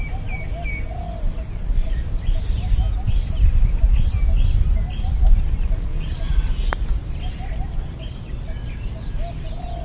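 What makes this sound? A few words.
bird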